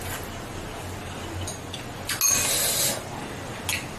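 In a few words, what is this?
chopsticks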